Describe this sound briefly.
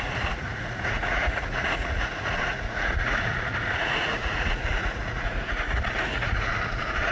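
Continuous scraping hiss of snow under a person glissading seated down a steep snow slope, broken by frequent crunches as the body and heels plough through snow and small ice chunks.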